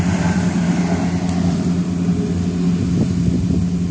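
A running engine's steady low hum, even and unchanging.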